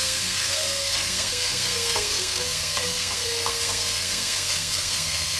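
Ground pork frying in hot oil in a stainless steel pot with a steady sizzle, while a wooden spoon stirs and breaks up the still-raw meat early in its browning.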